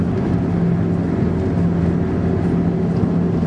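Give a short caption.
Motor vehicle engine and road noise heard from a moving vehicle: a steady, loud drone with a low hum.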